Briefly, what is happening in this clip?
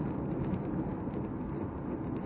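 Nissan Micra K12 cruising at a steady speed, heard from inside the cabin: an even mix of engine and tyre-on-road noise, with occasional faint clicks.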